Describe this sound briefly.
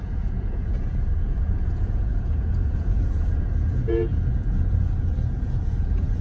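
Steady low road and engine rumble inside a moving car's cabin.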